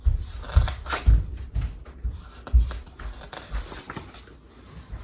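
Hardcover picture book being handled and opened: a string of irregular soft thumps and knocks with light rustling as the cover is turned back.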